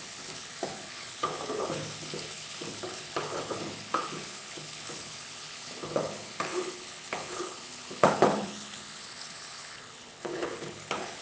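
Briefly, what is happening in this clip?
Diced potato and papaya with tomato and green chillies frying in oil in a non-stick kadai: a steady low sizzle under irregular scrapes and knocks of a spatula stirring the pieces.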